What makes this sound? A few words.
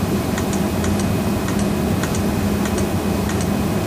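computer clicks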